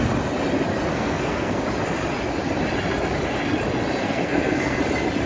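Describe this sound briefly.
A mixed freight train's cars rolling past at speed: a steady rumble and clatter of steel wheels on the rails.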